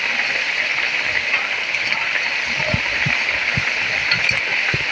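Balushahi dough rounds deep-frying in hot ghee: a faint steady sizzle with scattered small pops and crackles.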